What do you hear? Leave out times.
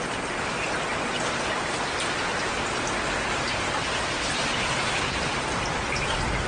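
Steady heavy rain falling, with a few sharper drop hits standing out here and there.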